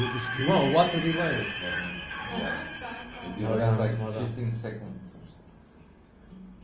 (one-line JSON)
{"title": "Lisboa, RadiaLX radio festival - soundcheck", "date": "2010-06-30 23:40:00", "description": "third edition of RadiaLx, Portugal's unique festival dedicated to radio art, an International Radio Art Festival happening in Lisboa.\nsoundcheck for radialx stream launch at midnight, at the secret headquarter...", "latitude": "38.75", "longitude": "-9.13", "altitude": "74", "timezone": "Europe/Lisbon"}